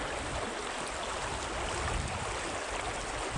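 Steady rushing of a river flowing over rocks, with one light knock near the end.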